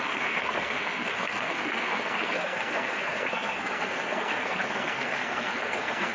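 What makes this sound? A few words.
stream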